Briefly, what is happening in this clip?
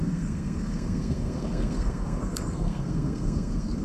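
Outdoor winter ambience.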